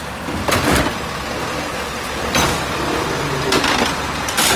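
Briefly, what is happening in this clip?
Diesel engine of a CCC automated side-loader garbage truck revving up and holding to drive the hydraulic arm and packer as it empties a recycling cart, with knocks and clatter of the plastic cart and arm.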